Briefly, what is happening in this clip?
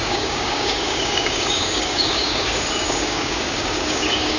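Outdoor ambience of steady rushing noise with birds chirping now and then and a few faint clicks.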